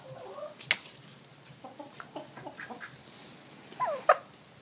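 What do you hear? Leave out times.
Backyard poultry clucking softly.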